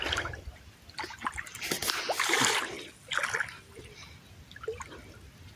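Water splashing as a hooked fish is brought to a landing net in shallow water: a few irregular splashes, the loudest about one and a half to two and a half seconds in.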